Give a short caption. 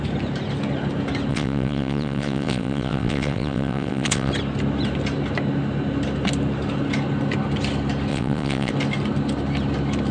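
A steady low mechanical hum running throughout.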